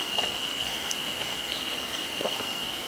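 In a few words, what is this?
insect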